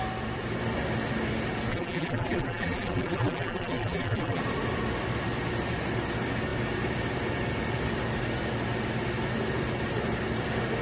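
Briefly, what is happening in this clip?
Hyundai Wia SKT2500MTS CNC lathe running with its spindle turning a workpiece: a steady machine hum and hiss.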